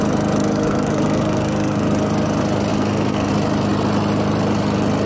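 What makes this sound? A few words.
lawn mower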